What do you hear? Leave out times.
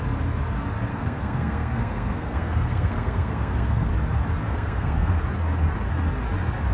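Steady low outdoor rumble of distant city noise carrying across open water.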